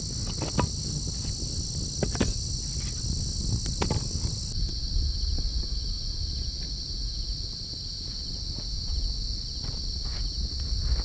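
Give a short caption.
Insects chirring steadily at a high pitch, crickets among them, the mix of calls shifting a few times.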